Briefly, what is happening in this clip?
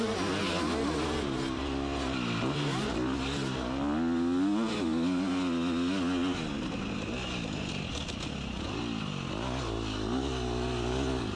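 Dirt bike engine under hard riding, heard close from on board: the pitch climbs and drops over and over as the throttle is opened and shut through the corners and straights.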